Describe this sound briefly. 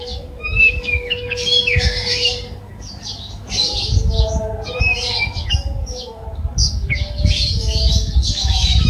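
Caged Oriental magpie-robin (kacer) singing: a long run of varied phrases in short bursts with brief pauses between them. A few low rumbles sit underneath.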